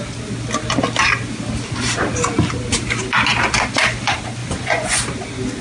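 Light scattered ticks and rustles of a hand handling a hide and loose substrate inside a plastic tarantula enclosure, with a cluster of sharper clicks about three seconds in. A low steady hum runs underneath.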